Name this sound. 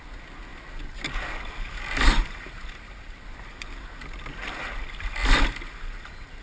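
rowing boat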